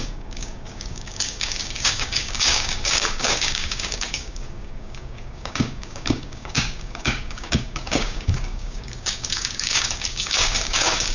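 Trading cards and foil card-pack wrappers being handled: a string of short, irregular crinkles and rustles.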